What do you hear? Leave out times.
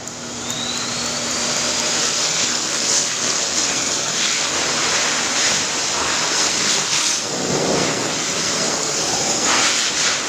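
Electric pet hair dryer blowing.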